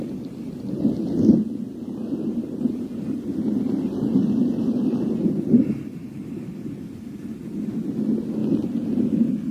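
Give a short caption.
Low rumbling rustle of something being handled and rubbed right against a microphone, swelling and fading in waves with a couple of sharper knocks.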